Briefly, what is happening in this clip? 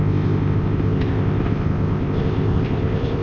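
Side-by-side UTV engine running steadily, its pitch rising and falling a little with throttle.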